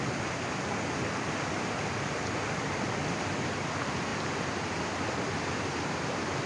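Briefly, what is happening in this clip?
A rocky mountain stream rushing over boulders and small cascades: a steady, unbroken rush of water.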